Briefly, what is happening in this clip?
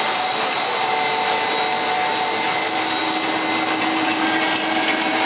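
Plastic twin-screw extruder machinery running: a loud, steady mechanical hum with several held whining tones, the highest a thin high whine.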